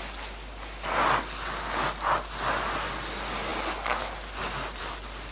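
Terry-cloth towel rubbing over the faceted drills of a diamond painting, a soft scrubbing rustle in a few short strokes.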